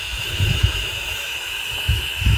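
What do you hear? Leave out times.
Pyrotechnic smoke torch burning with a steady hiss, with irregular low rumbles of wind on the microphone.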